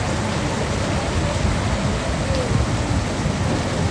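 Heavy rain falling, with runoff pouring in streams off a roof edge onto the pavement: a steady, even hiss and splash.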